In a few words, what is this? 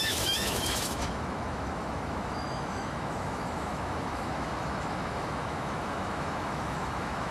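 bird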